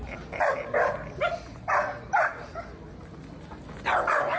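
Belgian Malinois police dog barking during a handler-defence exercise: a string of short, loud barks in the first half and a quick burst of several more near the end.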